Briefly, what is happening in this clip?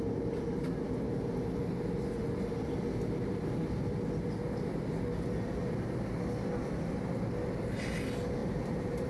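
Airbus A340-600 cabin noise while taxiing: the steady low rumble of its four Rolls-Royce Trent 500 engines at taxi thrust.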